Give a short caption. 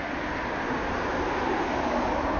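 Road traffic: cars passing one after another on a town road, their tyre and engine noise swelling and fading several times over a steady low rumble.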